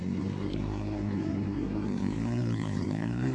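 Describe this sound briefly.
Snow bike's motorcycle engine running hard as it is ridden, revving up and down over and over.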